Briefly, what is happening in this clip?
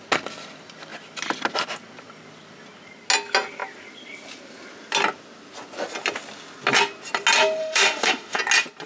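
Scattered metallic clicks and clinks of bolts being started by hand into clip-on nuts on an aluminum A-arm guard, in irregular clusters, some knocks ringing briefly off the plate.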